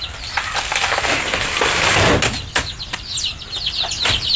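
Knocks and a heavier thud about two seconds in from cutting and handling banana trunks with a machete, while birds keep up quick, high chirping.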